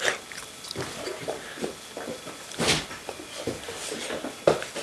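A child gulping and swallowing water from a large plastic bottle, with scattered soft mouth and bottle noises and a sharper click about three seconds in.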